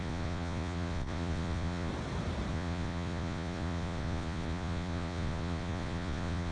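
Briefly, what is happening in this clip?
Large waterfall: a steady, unbroken rush of falling water.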